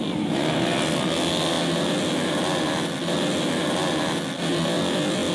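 Several small underbone racing motorcycles running hard through a corner, their engines a dense, steady buzz with brief dips.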